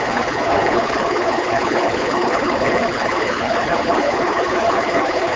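Home-movie film projector running: a steady mechanical noise with faint steady tones and no change throughout.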